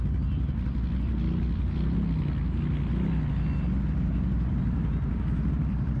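ATV engine running, its revs rising and falling.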